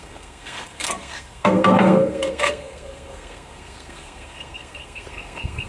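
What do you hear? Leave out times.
A heavy steel stove-top plate being lifted off a metal firebox: a few knocks.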